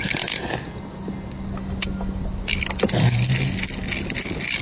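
Tiny spinning reel of an 18-inch mini rod being cranked as a bass is reeled up to the boat, giving bursts of rapid metallic clicking and rattling, first near the start and again from about halfway on.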